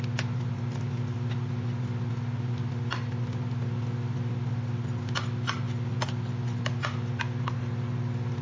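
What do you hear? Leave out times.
A metal spoon clinks and scrapes against a plastic microwave cooking box as sliced onions are stirred in sauce, over a steady low hum.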